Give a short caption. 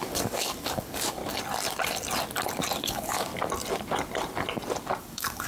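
Crisp fried churro being bitten and chewed close to the microphone: repeated crunching with wet chewing in between.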